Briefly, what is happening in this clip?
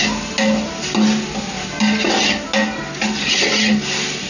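Perforated metal ladle scraping and knocking against an aluminium pot at irregular strokes as onion and tomato masala is stirred, with the masala sizzling in hot oil.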